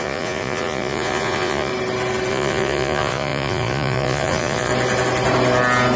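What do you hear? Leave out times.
Log-rounding and grooving machine running, its electric motor and cutter head milling a log as the carriage travels along it, a steady hum that slowly grows louder.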